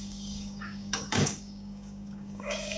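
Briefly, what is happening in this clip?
Small metal and plastic parts of a dismantled 12 V air compressor clacking and clicking as they are handled: the valve plate, cylinder housing and piston sleeve. There are a few sharp knocks.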